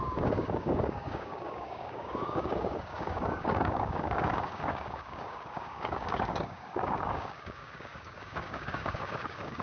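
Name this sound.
ambulance siren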